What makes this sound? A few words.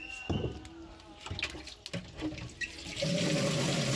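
water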